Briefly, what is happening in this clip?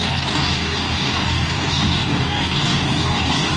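Farm tractor's diesel engine running steadily while it pulls a small square hay baler through windrowed hay, the baler's machinery working along with it.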